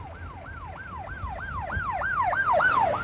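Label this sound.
siren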